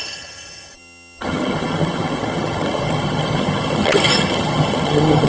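A broadcast transition sting: a whoosh fading out under several high ringing chime tones that stop abruptly about half a second in. After a moment of dead silence, quiet outdoor ambience is heard. About three and a half seconds in, a single crisp click of a golf club striking the ball on a full approach shot rings out.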